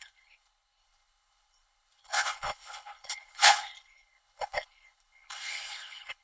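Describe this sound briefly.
Hard plastic clicks and knocks as a food processor bowl is loaded with fish and shrimp and its lid fitted.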